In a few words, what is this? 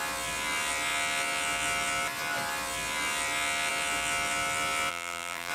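electric trimmer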